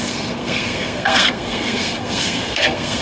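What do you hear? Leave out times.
Paper towel held in metal tongs wiping oil across a rolled-steel griddle top: a steady rubbing.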